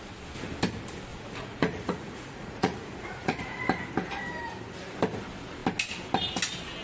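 Goat meat being chopped with a butcher's blade: a run of sharp, irregular chops, about one or two a second.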